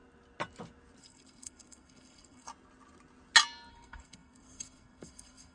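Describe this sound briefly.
Metal measuring cups and spoons clinking against a metal mixing bowl, half a dozen sharp clinks spread through, one ringing on briefly. A steady low hum runs underneath.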